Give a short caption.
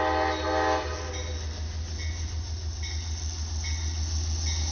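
Metro-North commuter train passing close by, sounding its horn.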